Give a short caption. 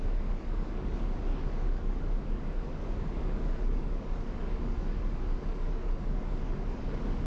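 Loud, steady rushing noise with a heavy low rumble that flickers in level throughout; no distinct events stand out.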